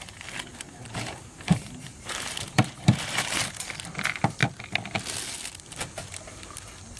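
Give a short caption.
Plastic bag crinkling and rustling as a hand rummages in it.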